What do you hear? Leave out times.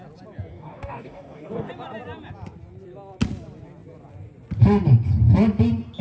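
Chatter of players and onlookers around an outdoor volleyball court.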